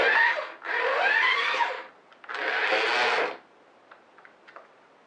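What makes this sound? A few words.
toy robot motor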